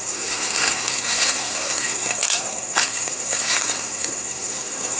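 Footsteps moving through forest undergrowth, with scattered sharp cracks, the loudest about halfway through. Under them a steady high-pitched insect drone.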